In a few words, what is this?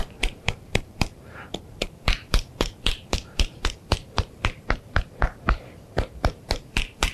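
hand slapping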